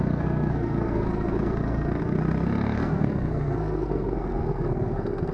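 Lawn mower engine driving a go-kart, running steadily under way; its note drops about two and a half seconds in and then runs rougher.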